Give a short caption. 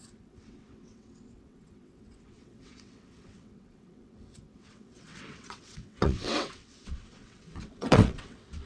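Handling noises as a stiff upholstery cover is fitted over a car-seat foam cushion on a workbench: bursts of rustling material and a few sharp knocks.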